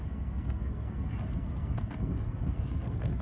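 Pickup truck driving slowly with a utility trailer in tow: a steady low engine and road rumble, with scattered light clicks and rattles.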